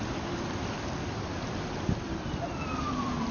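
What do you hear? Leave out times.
Steady rushing noise of wind buffeting the microphone beside a swollen, fast-flowing river.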